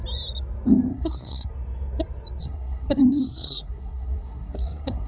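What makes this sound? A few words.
pigeon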